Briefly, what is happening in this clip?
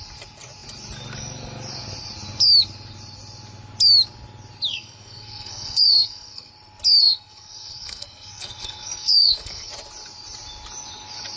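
Female white-eye (khuyên mái) giving its 'kick' call.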